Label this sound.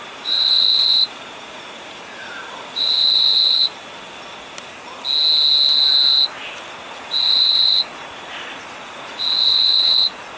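cricket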